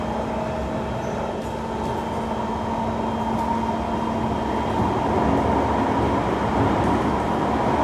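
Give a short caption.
Kawasaki C151 MRT train running between stations, heard from inside the carriage.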